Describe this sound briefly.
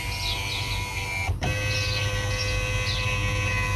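Electric drive motor and mechanism of a VW Passat B8 ergoComfort massage seat running, heard with the seat-back cover open: a steady whine of several tones over a low hum.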